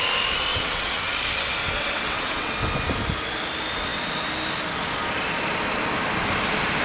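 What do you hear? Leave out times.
RC off-road buggy's motor whining at a high pitch as the buggy races across asphalt.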